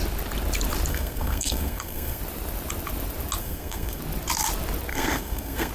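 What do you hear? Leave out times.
Jack Russell terrier crunching and chewing a treat: faint, scattered crunches.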